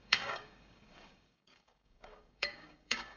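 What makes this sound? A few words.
spoon and pan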